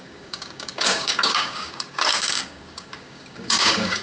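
Needle-nose pliers and hard plastic parts of a bidet sprayer assembly clinking and clattering against each other in three short bursts, the middle one with a brief metallic ring.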